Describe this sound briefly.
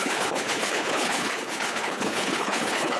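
Black Five steam locomotive 44806 working a train, heard from a carriage behind it: a fast run of sharp exhaust beats over steady running noise.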